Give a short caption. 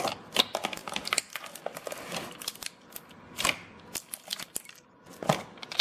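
Large mass of clear glue slime being pressed, poked and pulled by hand, giving irregular sticky clicks and pops as air bubbles in it burst.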